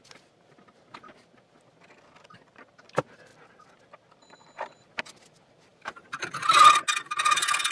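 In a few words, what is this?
metal file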